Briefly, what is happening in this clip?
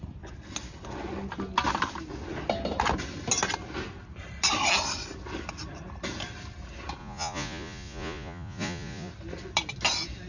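Steel spatula scraping and clinking against a wok and a stainless steel plate in irregular knocks, as fried banana flower florets are lifted out of the oil and tipped onto the plate.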